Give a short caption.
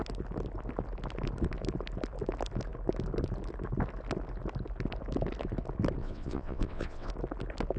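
Steady bubbling, liquid-like noise, full of small pops, with a steady low hum beneath it.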